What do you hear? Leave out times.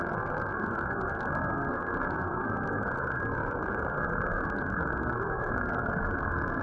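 Klima C6-3 black-powder model rocket motor firing on a static test stand, its exhaust roar played back at one-tenth speed, so it comes out as a steady, deep rushing rumble with no high end.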